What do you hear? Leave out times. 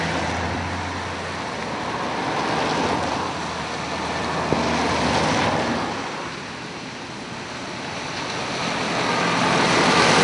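Traffic on a rain-soaked road: vehicles swish past one after another with tyres hissing through the water.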